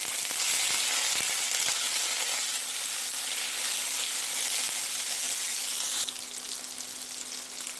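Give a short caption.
Potato pieces sizzling as they fry in hot oil with nigella seeds and green chillies in a kadai.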